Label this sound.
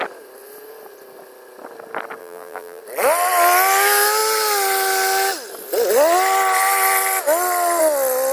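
combine harvester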